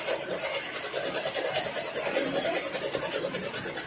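Fast, even back-and-forth scrubbing of a freshly reballed mobile-phone IC as it is cleaned, several strokes a second.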